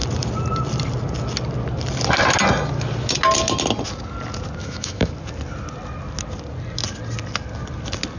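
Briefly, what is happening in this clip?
Small metal clicks and clinks as the Audi's aftermarket lowering link and its pin retaining ring are handled and snapped onto the ball stud.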